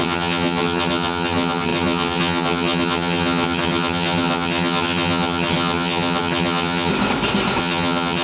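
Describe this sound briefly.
Goat milking machines running: a steady vacuum hiss and hum, with the regular pulsing clicks of the pulsators.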